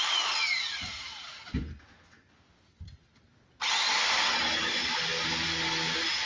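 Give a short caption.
Handheld electric saw cutting into the face of damaged old bricks, recessing them to take brick slips.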